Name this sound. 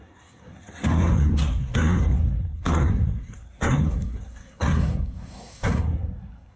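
battering ram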